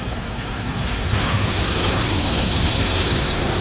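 High, fine buzz of insects outdoors, growing louder about a second in and easing off near the end, over a faint steady hiss.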